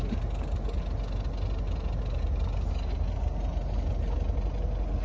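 Motorboat engine running at low speed as the boat moves slowly alongside another: a steady low hum with an even wash of noise over it.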